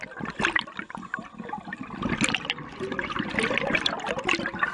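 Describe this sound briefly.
Scuba regulator exhaust bubbles gurgling and rushing as a diver breathes out underwater, in long runs broken by two brief pauses for breathing in.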